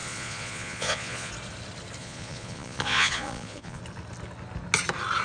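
A spoon stirring thick eggplant and egusi stew in a stainless steel pan, with a few louder scraping strokes, the loudest about two and a half seconds in, over a steady sizzle of the stew cooking.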